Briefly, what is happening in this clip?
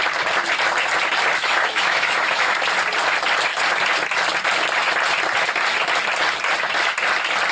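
Audience applauding steadily.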